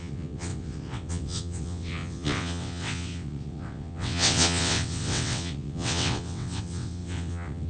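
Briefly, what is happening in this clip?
Small embroidery scissors snipping through fabric: a run of faint, short snips.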